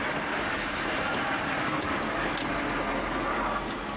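Steady background noise of a busy industrial area, with a few light clicks of a screwdriver working out the glove box screws about halfway through.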